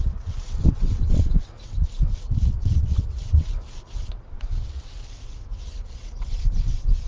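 Paint roller being worked back and forth over wood, a rubbing sound in uneven repeated strokes.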